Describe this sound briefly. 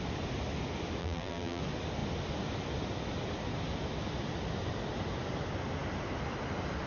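Steady rushing of dam tailwater flowing down a concrete channel, an even noise with no separate events.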